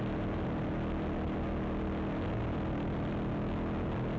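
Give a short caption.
Honda TRX450R quad's single-cylinder four-stroke engine running under way. Its pitch drops and climbs back several times as the throttle is let off and reopened.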